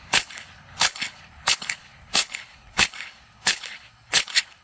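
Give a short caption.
Suppressed CZ Scorpion carbine firing about thirty single shots through a homemade Form 1 suppressor.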